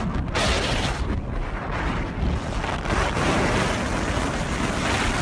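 Wind rushing over and buffeting a phone's microphone on a moving bike ride, a loud, uneven rush that surges and dips.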